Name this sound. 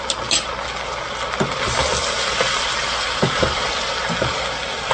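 stirring pot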